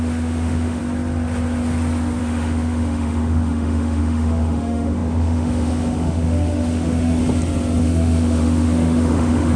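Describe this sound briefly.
Motorboat engine running steadily with the boat under way, a loud constant hum.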